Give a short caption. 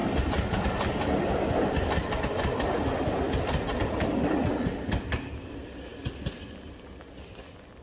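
A diesel locomotive passes close by at speed.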